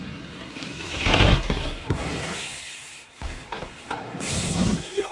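Mountain bikes on a rocky dirt trail: tyres rolling and the bikes clattering, loudest in a burst about one and a half seconds in, then rough rolling noise again after a short break.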